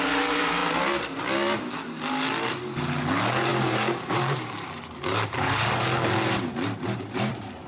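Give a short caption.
Monster truck engines revving hard and easing off again and again as the trucks race over sand humps, the pitch rising and falling with each burst of throttle.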